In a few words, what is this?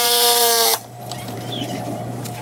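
power drill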